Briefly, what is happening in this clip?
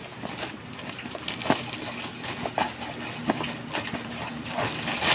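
Plastic packaging bag rustling and crinkling as it is pulled open and handled, with scattered sharp crackles and taps.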